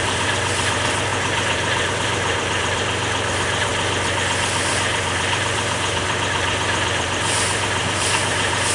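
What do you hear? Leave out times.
New Holland TN75DA tractor's diesel engine idling faintly and steadily.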